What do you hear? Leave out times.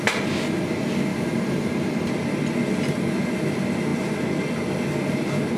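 Hand hammer striking a red-hot steel sword-guard bar on the horn of an anvil, in short bursts of quick blows with pauses between; some blows leave a brief metallic ring. A steady low rushing noise runs underneath.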